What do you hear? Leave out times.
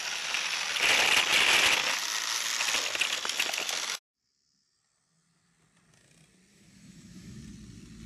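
Battery-powered toy train on plastic track, its motor, gears and wheels running loudly and steadily with a rattle right at the camera it carries.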